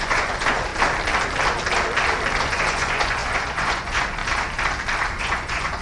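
Audience applauding, faint and steady, thinning out near the end.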